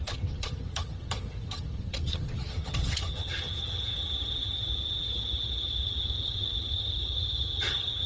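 Metal tongs clink and knock against lumps of charcoal in a clay coal stove, a sharp click about three times a second, the last one the loudest. From about three seconds in, a steady high-pitched insect trill, like a cricket's, takes over.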